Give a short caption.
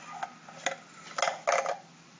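Garbage disposal parts being handled.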